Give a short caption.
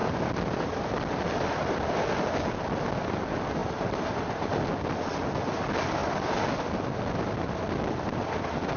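Train running at speed, heard from an open window: a steady rush of wind buffeting the microphone over the train's running noise.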